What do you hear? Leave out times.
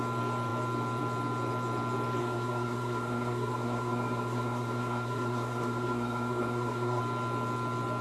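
Milling machine running steadily with a low hum, its twist drill boring a 3/4-inch centre hole through a washer.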